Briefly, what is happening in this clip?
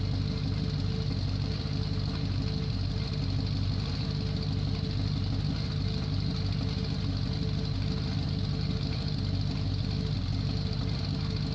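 A 355 cubic-inch small-block Chevrolet V8 idling steadily, with an even exhaust rumble and no revving.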